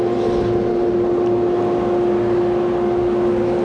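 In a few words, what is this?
sander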